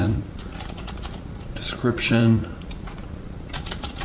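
Computer keyboard typing: two short runs of quick keystrokes, one about a second in and one near the end, as a word of code is typed.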